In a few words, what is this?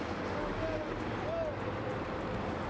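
car engine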